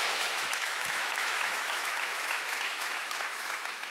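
Audience applauding, the clapping fading away over the last second or so.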